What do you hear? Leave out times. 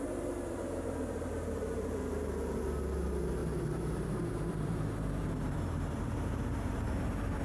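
A Mercedes OM606 six-cylinder turbo diesel in a Nissan Patrol pulling on a chassis dyno during a power run.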